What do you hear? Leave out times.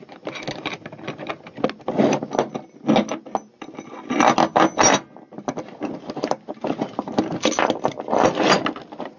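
Steel bar and bolts of a homemade camshaft holding tool clinking and rattling as they are handled: an irregular scatter of metallic clicks.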